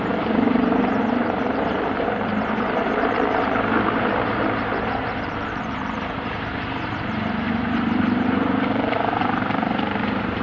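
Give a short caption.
A US Marine Corps CH-53E Super Stallion heavy helicopter running.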